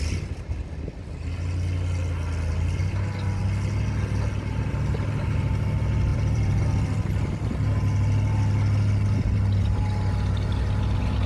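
A vehicle engine idling steadily, a low even hum that comes up about a second in and holds until near the end.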